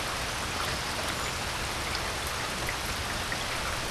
Wind & Tide Playground - Thunderstorm
Nobody will EVER top Michael Oster's "Suburban Thunder" for the absolute best recording of a thunderstorm:
Nevertheless, when a front blew through this morning, it announced itself with a clap of thunder so massive that it shook my house to its foundations and scared the shit out of me. I knew I HAD to try to get a piece of it. It's not in any danger of unseating Oster, but there were some nice rolling tumblers up high in the atmosphere, and on a big stereo the subsonic content is palpable.
Major elements:
* Birds
* Thunder
* Rain hitting the dry gutters
* 55-in. Corinthian Bells wind chimes
* A distant dog
* Distant leaf blowers
* Aircraft
* Cars and a truck
Here's an interesting thing. Another Radio Aporee user, "Cathartech" (AJ Lindner), caught the very same thunderstorm as me:
He says he started his recording at 7:50 a.m., while mine started at 8:45 a.m., some fifty-five minutes later.